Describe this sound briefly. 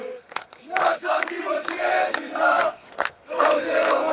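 A team of footballers chanting and shouting together in a victory huddle: many men's voices in loud unison.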